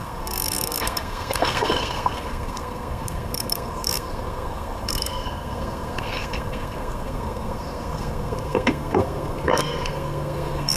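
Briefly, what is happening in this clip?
Birds chirping in riverside trees over a steady outdoor background.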